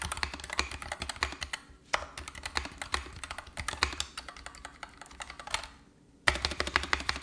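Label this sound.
keyboard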